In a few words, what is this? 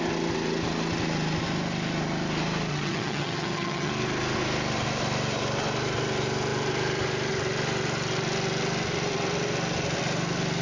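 motorcycle engine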